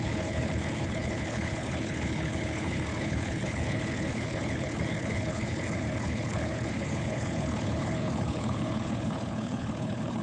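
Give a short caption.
Volvo TD61ACE six-cylinder turbo diesel of an Åkerman H7Mc excavator running steadily.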